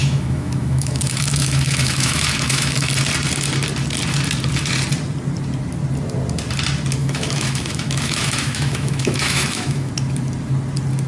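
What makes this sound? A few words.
soap carving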